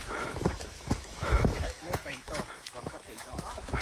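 Footsteps on a dry dirt and stony hillside trail: faint, uneven crunches and scuffs at about two steps a second.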